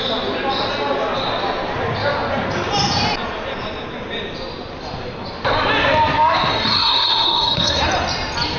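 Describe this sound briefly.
A basketball being dribbled on a hardwood court amid indistinct voices of players and coaches, echoing in a large gym, with a few brief high-pitched squeaks.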